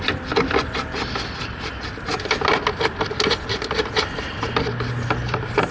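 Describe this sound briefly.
Hard plastic parts of a Polaris Quattro pool cleaner clicking and knocking as its gears and drive-shaft parts are fitted together by hand.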